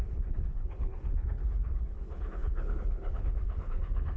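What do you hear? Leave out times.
Steam locomotive working past, its exhaust beats over a heavy, steady low rumble.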